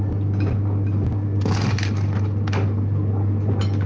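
A few short knocks and scrapes of a spatula and potatoes against a metal roasting pan, the loudest about two seconds in, over a steady low hum.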